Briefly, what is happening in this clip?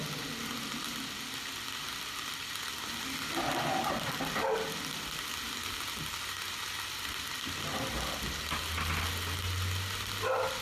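Green beans and shrimp sizzling in a stainless steel frying pan, a steady frying hiss. A few short sharp sounds cut through it.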